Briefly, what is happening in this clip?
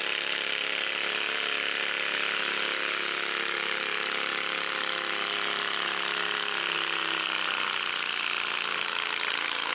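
Stock altered garden pulling tractor's engine running at high, steady revs while it pulls a stoneboat.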